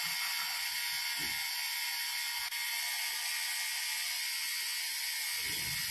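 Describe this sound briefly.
Small water pump of a DIY smartphone liquid-cooling loop, powered through an OTG cable, running steadily with a faint even whir and hiss as it circulates the coolant.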